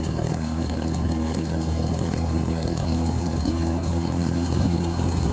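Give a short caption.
Motorbike engine running under way.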